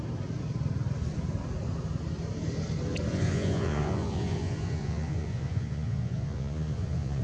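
Steady low outdoor rumble, with a motor vehicle passing by about two and a half to four and a half seconds in and a single sharp click midway.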